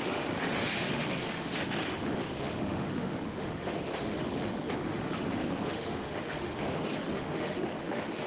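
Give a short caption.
White Pass narrow-gauge train running on the track.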